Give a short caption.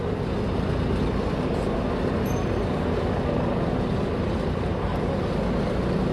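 Helicopter flying overhead, its rotor and engine sound steady and unbroken, mixed with city street traffic.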